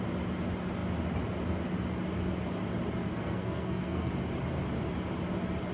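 Steady running noise of a cable-hauled BART Oakland Airport Connector people-mover car in motion, heard from inside the car, with a constant low hum under it.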